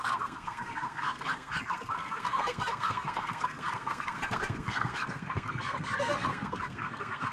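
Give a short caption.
A large crowded flock of broiler chickens clucking and chirping, a constant chorus of many overlapping calls.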